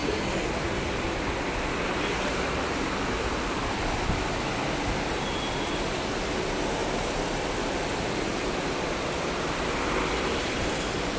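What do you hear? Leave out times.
A steady, even rushing noise with no distinct events, like the hum of a busy room.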